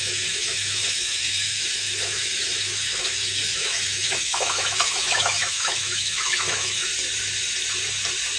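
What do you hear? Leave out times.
Kitchen mixer tap running steadily into a stainless-steel sink.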